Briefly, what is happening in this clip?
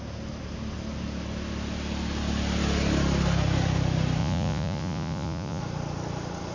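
Steady, high-pitched insect drone.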